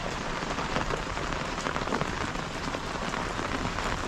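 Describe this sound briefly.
Steady rain falling on a gravel road and wet ground.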